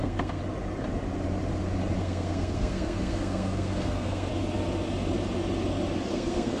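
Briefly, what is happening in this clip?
Cat 140M motor grader's diesel engine working under load as its blade pushes and scrapes soil along a dirt road.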